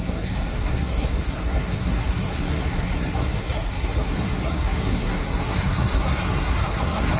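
Freight train of hopper and tank cars rolling past, a steady, even rumble with no horn or engine note standing out. The sound dips briefly right at the start where the footage cuts.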